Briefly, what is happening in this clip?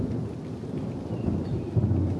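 Thunder rumbling and rolling in several swells during a tropical thunderstorm, over steady rain falling on the pool and wet paving.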